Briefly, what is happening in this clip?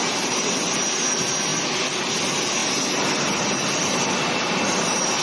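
Angle grinder grinding a bent steel-tube frame: a steady hiss with a faint high whine that wavers now and then.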